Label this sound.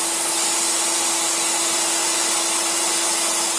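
spray can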